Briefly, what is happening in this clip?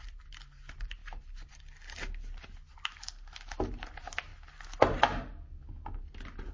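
Soap bar wrappers being torn open and crinkled by hand, a run of rustling and tearing with several sharp knocks along the way.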